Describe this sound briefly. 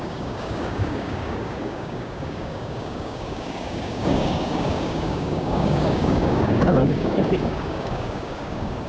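Sea surf washing in, with wind buffeting the microphone.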